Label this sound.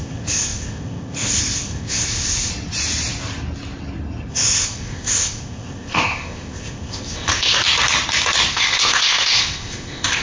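spray paint can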